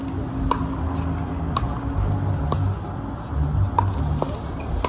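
Pickleball rally: sharp, hollow pocks of paddles striking the ball, about one a second with six in all, over a steady low rumble.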